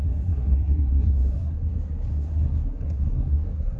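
Wind buffeting the microphone: a loud, uneven low rumble with no other clear sound.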